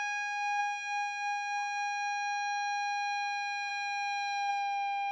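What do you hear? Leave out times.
Loud steady tone from a loudspeaker driver blown through a cardboard tube at a glass beaker, tuned to the beaker's resonant frequency to make it vibrate and shatter.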